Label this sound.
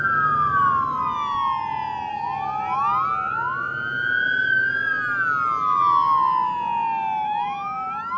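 police siren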